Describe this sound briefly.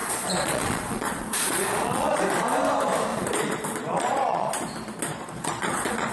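Celluloid-style table tennis balls being struck by paddles and bouncing on tables: a constant stream of sharp, irregular clicks from several tables rallying at once, with players' voices under them.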